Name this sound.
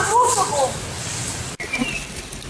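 voices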